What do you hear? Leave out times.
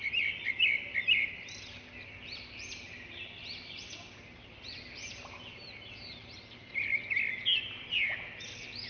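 Many small birds chirping and calling over one another.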